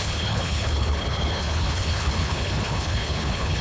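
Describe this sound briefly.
Covered hopper cars of a freight train rolling past on a curve: a steady, loud low rumble of steel wheels on rail, with a faint high wheel squeal.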